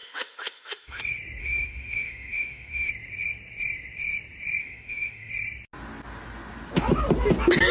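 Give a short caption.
Quick chirpy laughter.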